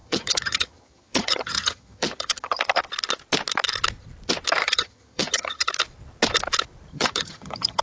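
A quick run of sharp metallic clicks and clinks: 6.5 Creedmoor brass cartridges rattling as they are pulled from a plastic ammo box, and the bolt-action rifle being worked and loaded.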